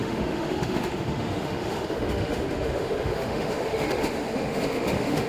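Pedal-powered rail bike rolling along the track: a steady rumble of steel wheels on the rails, with scattered sharp clicks.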